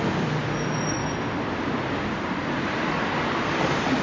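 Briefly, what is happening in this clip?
City street traffic noise: a steady wash of passing vehicles.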